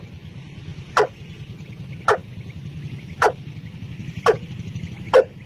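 Watercock calling: a short, sharp note that drops steeply in pitch, repeated six times about once a second, over a steady low hum.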